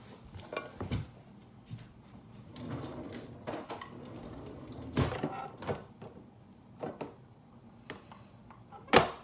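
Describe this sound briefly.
Scattered kitchen handling sounds as rice is served from an electric rice cooker onto a plate: clatters, scrapes and knocks.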